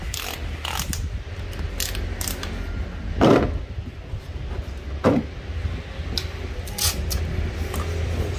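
A cordless drill and its hard plastic carrying case being handled and packed: scattered clicks and rattles, a loud knock about three seconds in as the case is shut, and a second sharp knock about two seconds later.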